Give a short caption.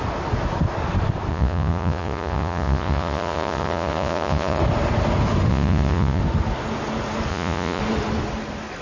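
Diesel city bus and street traffic passing by.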